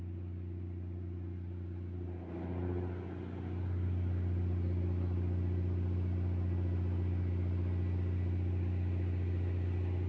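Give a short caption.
Tugboat diesel engine running with a steady low drone.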